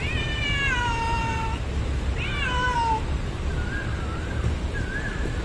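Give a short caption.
A cat meowing: four faint, drawn-out meows that fall in pitch.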